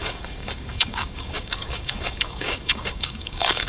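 Crunchy chewing of fresh cucumber: a run of small crisp crunches, with a sharp one about a second in and a louder bite near the end.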